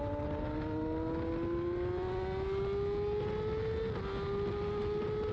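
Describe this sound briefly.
Race motorcycle engine under hard acceleration, heard on board.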